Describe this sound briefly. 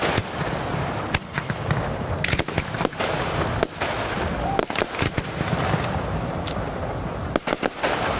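Fireworks display: aerial shells bursting in a long run of sharp bangs at irregular intervals, often several in quick succession, each trailing an echo.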